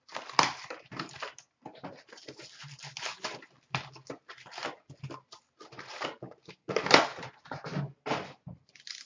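Cardboard hobby box of hockey trading cards being opened by hand: flaps scraped and pulled, and the foil card packs rustling and crackling as they are slid out and stacked in a run of irregular bursts. There is a longer, steadier rustle near the end.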